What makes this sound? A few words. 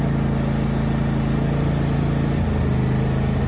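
lawn tractor engine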